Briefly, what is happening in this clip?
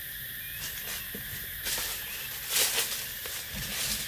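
Rainforest insects buzzing and chirring steadily.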